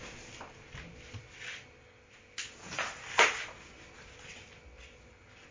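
Three sharp knocks or taps close together, the last and loudest about three seconds in, after some soft rustling, over a faint steady hum.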